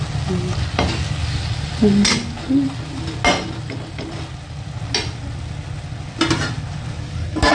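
Fenugreek leaves frying in a metal kadhai, a soft sizzle as their leftover water cooks off, under a metal spatula stirring and scraping. The spatula strikes the pan sharply about every second or so, and a metal lid clatters onto the pan near the end.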